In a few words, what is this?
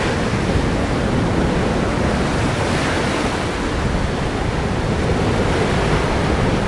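ocean surf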